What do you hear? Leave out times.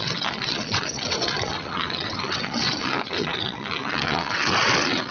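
Wind rushing over the microphone of a moving motorcycle, mixed with its engine and tyre noise on the road, steady and buffeting throughout.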